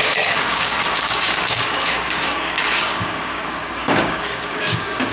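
Cooking sounds: a metal utensil clattering and scraping in a pan over a steady hiss, with a sharp knock about four seconds in.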